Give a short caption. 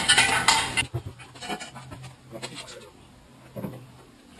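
Handling noises from a steel jack stand being set under a car-lift ramp.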